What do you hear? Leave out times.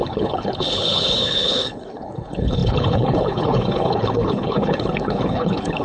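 Scuba diver breathing through a regulator underwater.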